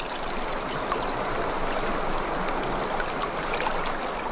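Running water: a steady rush with small splashes and drips scattered through it.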